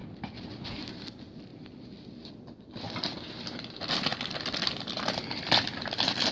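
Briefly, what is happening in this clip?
Clear plastic packaging being handled and pulled off, crinkling and rustling with sharp crackles.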